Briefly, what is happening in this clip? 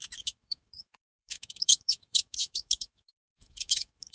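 High-pitched mouse squeaks, the sound track of an on-screen cat game, in quick chattering runs with short silences between.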